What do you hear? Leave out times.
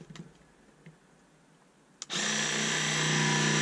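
DeWalt cordless jigsaw held against wood siding: a few light handling clicks.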